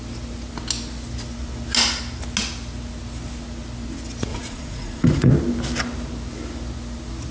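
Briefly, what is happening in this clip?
Vosteed Nightshade folding knife worked by hand: a string of sharp metallic clicks and snaps as the blade is swung open to lock and folded shut again. Three snaps stand out as much louder, each with a brief ring, and one duller thump falls between them.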